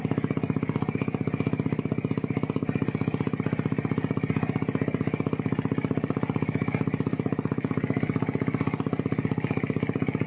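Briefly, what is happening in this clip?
Motorboat engine running steadily under way, a constant low drone with a fast, even pulse.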